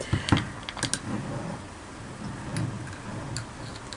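A thin utensil clicking and scraping against the inside of a glass candle jar as it digs through the melted wax for a buried jewelry packet. A few sharp clicks come in the first second or so, then fainter scattered ticks.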